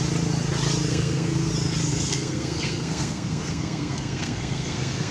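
Steady low engine hum, with a few faint short high squeaks over it.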